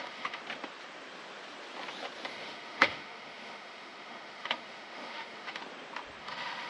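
Clicks and knocks of gear being handled on a four-wheel drive's roof rack, with one sharp knock near the middle louder than the rest and a brief rustle near the end, over a steady outdoor hiss.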